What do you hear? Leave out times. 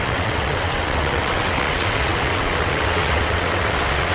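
Motor cargo barge passing, its diesel engine a steady low drone under an even wash of outdoor noise.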